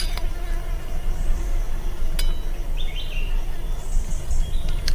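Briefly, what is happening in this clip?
Roasted pig's head meat and skin being bitten and chewed: irregular crisp crunches and crackles, close up, with a steady low rumble underneath.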